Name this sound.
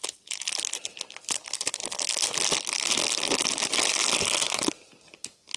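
plastic bag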